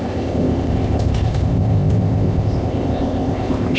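Cabin noise of an electric passenger train running along the track: a steady low hum that swells in the middle and fades again, with a steady tone just above it and a single short click about one and a half seconds in.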